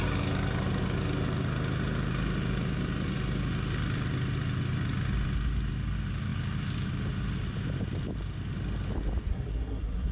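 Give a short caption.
Exmark zero-turn riding mower's engine running close by.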